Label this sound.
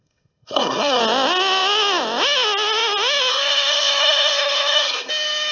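drill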